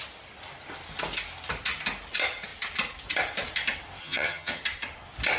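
Mechanical jack-up wheel dolly being pumped by its foot pedal: a series of sharp metal clicks, about two a second, as the ratchet catches its steps one after another and squeezes the rollers in under the tire to lift it.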